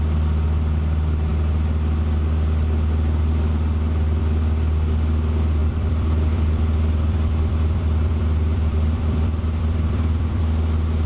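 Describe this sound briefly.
The piston engine and propeller of a light single-engine airplane, droning steadily in level flight, heard from inside the cockpit.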